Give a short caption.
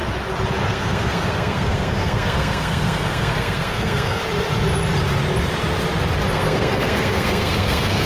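Engine and road noise of a songthaew pickup truck, heard from its open back while it drives along a street.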